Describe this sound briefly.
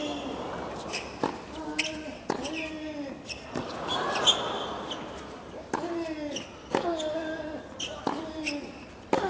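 Tennis serve and a long baseline rally on a hard court.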